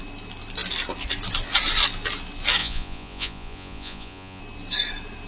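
Crinkling and rustling of a clear plastic zip-top bag being opened and a knit sweater pulled out of it, in short crackles that thin out about three and a half seconds in.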